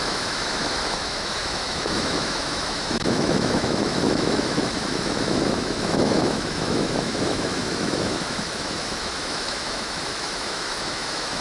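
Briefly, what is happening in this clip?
Wind on the microphone, rising and falling in gusts over a steady hiss.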